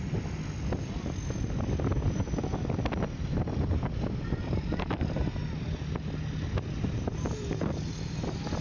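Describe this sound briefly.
Safari jeep's engine running steadily while driving, with frequent knocks and rattles from the vehicle.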